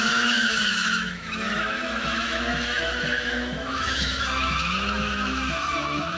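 Stunt car's engine revving hard while its tyres squeal in a sustained skid. The squeal breaks off briefly about a second in and then picks up again, while the engine pitch dips and rises.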